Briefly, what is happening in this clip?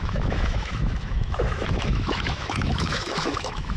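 Sea water lapping and splashing around a wading angler's waders, with irregular small splashes, while wind rumbles on the microphone.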